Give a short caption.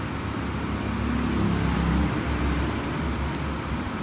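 Steady low background rumble and hiss.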